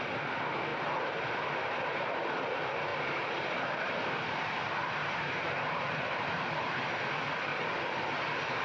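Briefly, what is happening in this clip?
Jet airliner engines running at high takeoff thrust: a loud, steady rush of noise with a faint high whine, holding nearly level throughout.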